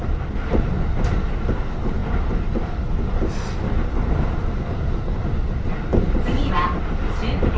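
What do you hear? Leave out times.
Running noise of a JR Joban Line commuter train heard from inside the carriage: a steady low rumble with occasional clacks of the wheels.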